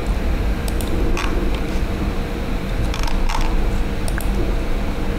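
Computer mouse clicks: several faint, separate sharp clicks spread over a few seconds, over a low steady hum.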